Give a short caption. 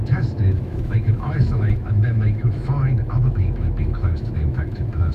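Steady low rumble of a car driving slowly through city streets, heard from inside the car.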